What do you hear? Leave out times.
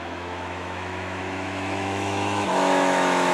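Yamaha XS650 parallel-twin motorcycle riding up the road, its engine growing steadily louder as it approaches and its note shifting with the throttle.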